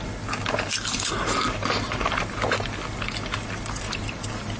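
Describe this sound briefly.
Close-up eating sounds: wet chewing and many small lip smacks and clicks, broken by several loud slurps of wide flat noodles.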